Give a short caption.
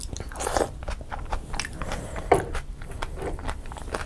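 Close-miked eating sounds: chewing with wet mouth clicks and smacks, and fried rice squelching as it is mixed by hand into a bowl of carrot raita.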